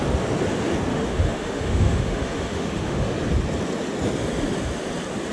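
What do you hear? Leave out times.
Sea waves surging and washing against a breakwater of concrete blocks and rocks, with wind buffeting the microphone in irregular gusts.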